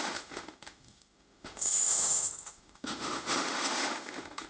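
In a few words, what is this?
pouring beans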